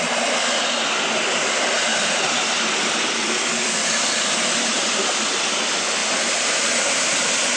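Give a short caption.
PKP class EN57 electric multiple unit arriving.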